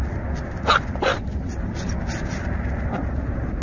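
Chickens foraging in grass, with two short clucks about a second in and faint scattered pecking ticks over a steady low rumble.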